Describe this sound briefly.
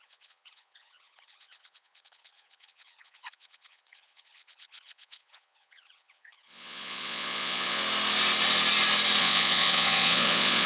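A trowel scraping faintly over a fresh concrete pad.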